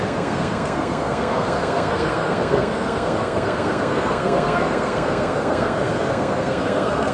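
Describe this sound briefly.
Steady, indistinct background hubbub of distant voices mixed with a constant hum of hall noise.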